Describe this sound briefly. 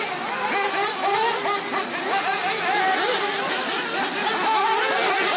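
Several 1/8-scale nitro RC buggies' small two-stroke glow engines screaming together, each rising and falling in pitch as the cars accelerate and ease off around the track.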